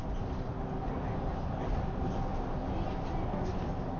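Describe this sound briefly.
Steady low rumble of a moving vehicle, even in level throughout, with a faint steady hum.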